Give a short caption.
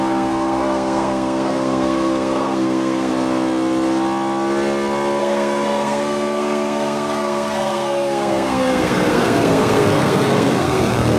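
Gasoline engine of a Ford pickup running flat out under heavy load as it drags a truck-pull sled, holding a steady high pitch.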